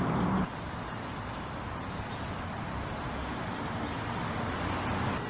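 Steady outdoor background noise, a low even hum with no distinct events; the sound drops abruptly a little under half a second in, then carries on quieter.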